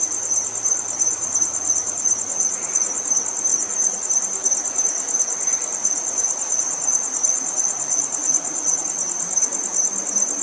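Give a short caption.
Crickets chirping in a steady, high, fast-pulsing trill.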